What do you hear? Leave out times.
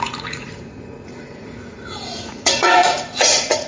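Dishes being handled.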